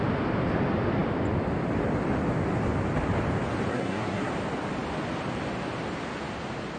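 Ocean surf breaking on a sandy beach, a steady wash of waves that slowly fades toward the end.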